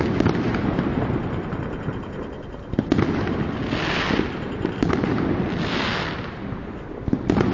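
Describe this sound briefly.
Fireworks going off all around.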